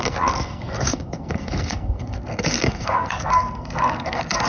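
Sheet of origami paper being folded and creased by hand, rustling with several sharp crackles.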